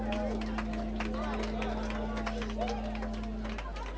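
Pub crowd chattering between songs, with scattered clicks and knocks, over a steady low hum that cuts out shortly before the end.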